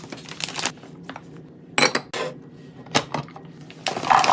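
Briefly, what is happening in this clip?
Refill-and-restock handling sounds: laundry detergent pods dropping into a glass jar with the plastic pouch crinkling, and the metal lid of a small glass spice jar being handled. Many sharp clicks and clinks.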